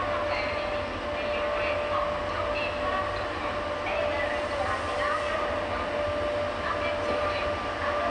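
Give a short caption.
FS Class E.464 electric locomotive hauling double-deck coaches slowly into a station. A steady electric whine is held over the low rumble of the train.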